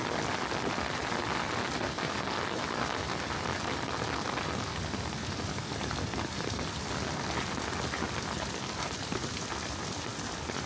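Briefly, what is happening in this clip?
Heavy rain falling and spattering on surfaces.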